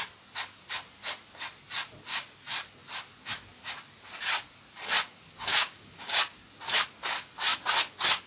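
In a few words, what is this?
paintbrush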